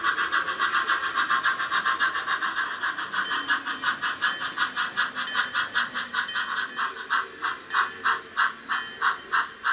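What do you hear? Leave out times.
Steam exhaust chuffs from the Bachmann Sound Value DCC sound decoder in an HO-scale 4-6-0 model steam locomotive, played through its small speaker.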